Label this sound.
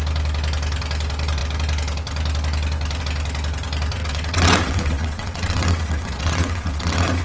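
motorcycle engine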